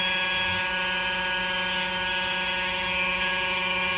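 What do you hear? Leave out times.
Small electric motor driving a 3D-printed gear pump, running at a constant speed with a steady whine.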